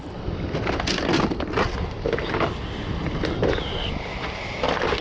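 Tackle being rummaged through in a plastic storage tub: irregular knocks and clatters of plastic boxes and gear over a steady low rumble.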